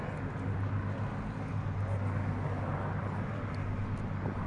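Boeing B-29 Superfortress's four radial piston engines droning steadily as the bomber flies past.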